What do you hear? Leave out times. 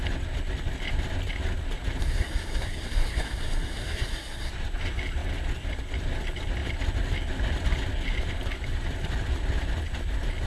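Steady low rumble of a harness-racing sulky rolling over a dirt track behind a trotting horse, mixed with wind on the microphone.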